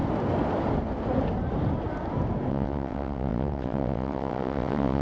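Steady, even rumble of wind buffeting the microphone, mixed with the jet noise of an Airbus A330-300 landing on a wet runway.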